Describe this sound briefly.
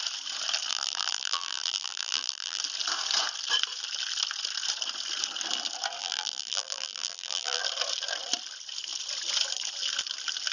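Water running or gushing steadily, with scattered small clicks and rattles.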